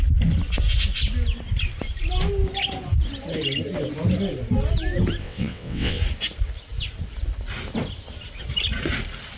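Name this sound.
speech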